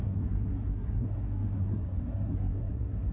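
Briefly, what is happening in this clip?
Car driving at highway speed: a steady low rumble of engine and tyres on the road.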